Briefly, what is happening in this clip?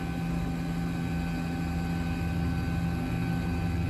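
Small milling machine's spindle running steadily with a tiny end mill taking one light finishing pass, about a thousandth of an inch, on a dial-indicator part.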